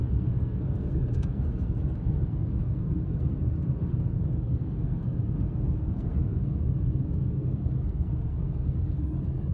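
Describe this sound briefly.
Steady low rumble of tyre, road and engine noise heard inside a moving car's cabin at freeway speed.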